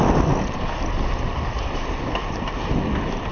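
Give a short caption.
Steady, loud wind rumble buffeting a chest-mounted action camera's microphone as a bicycle is ridden along a paved road.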